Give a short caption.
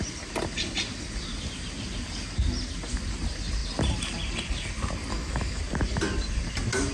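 A flying insect buzzing faintly on and off, among scattered light clicks and rustles.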